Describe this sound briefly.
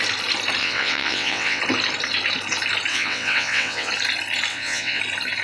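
Sumedang tofu deep-frying in hot oil in a wok.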